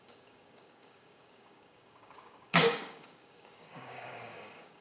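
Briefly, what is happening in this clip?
Hand work with metal pliers on a rubber boot of a steering shaft.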